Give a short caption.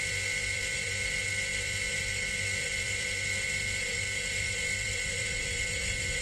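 Old refrigerator running: a steady low hum with a high, even buzzing tone over it.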